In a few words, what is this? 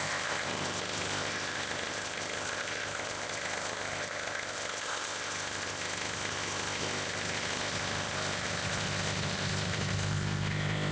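tractor engine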